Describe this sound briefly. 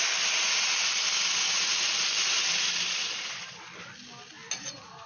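Water poured into a hot metal kadai of fried rice, sizzling loudly as it hits the pan.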